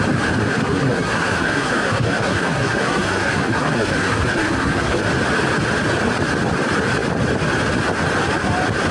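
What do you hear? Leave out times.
Steady roar of a large waterfall in heavy flow, water pouring over rock and crashing into whitewater below.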